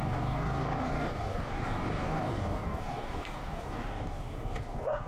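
Yamaha R15 V3's single-cylinder engine running while the motorcycle is ridden, its note dropping a little about half a second in.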